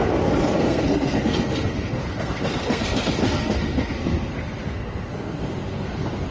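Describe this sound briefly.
Commuter train of stainless bi-level gallery cars, pushed by a locomotive at the rear, coming closer and passing close by, its wheels rumbling and clattering over the rails more and more loudly.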